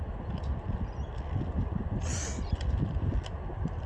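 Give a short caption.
Quad roller skate wheels rolling and scuffing on a hard outdoor court, a steady low rumble scattered with small clicks and knocks from the skates.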